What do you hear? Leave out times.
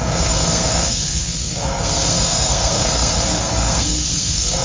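Airbrush spraying paint in fine dagger strokes.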